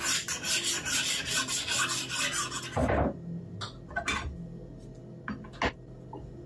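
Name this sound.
knife sharpener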